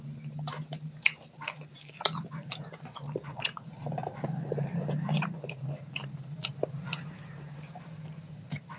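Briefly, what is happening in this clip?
Eating by hand close to a clip-on microphone: fingers mixing rice and curry on a metal plate.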